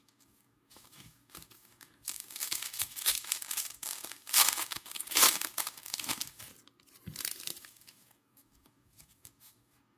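Foil wrapper of a baseball card pack crinkling and tearing as it is opened by hand, in a run of irregular crackles loudest around the middle, dying down to faint handling near the end.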